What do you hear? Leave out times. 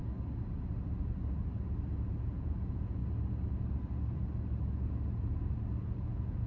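Steady low rumble of a car driving at highway speed, heard from inside the cabin: road and engine noise with a faint steady tone above it.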